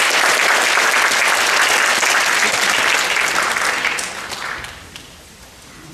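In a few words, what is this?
applause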